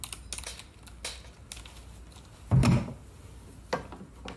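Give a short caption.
Small clicks and taps of screws and a cordless impact driver being handled.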